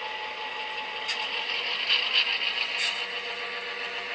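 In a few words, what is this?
model locomotive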